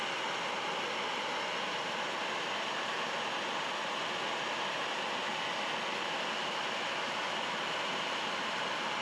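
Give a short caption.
Jetboil Flash canister stove burner running steadily at full flame under a one-litre cup holding one cup of water.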